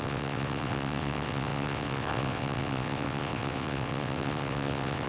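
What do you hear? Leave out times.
Steady low hum of commercial kitchen ventilation fans, with a few light knocks.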